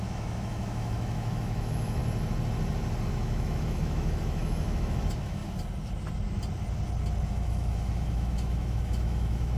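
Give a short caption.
Semi truck's diesel engine and road noise heard from inside the cab while driving: a steady low drone with a slowly shifting engine note.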